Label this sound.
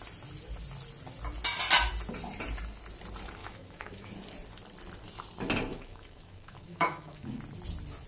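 pot lid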